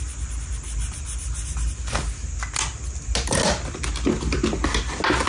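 Paper dollar bills being handled and shuffled: crisp rustling and crinkling in short, irregular crackles, starting about two seconds in after a quiet start.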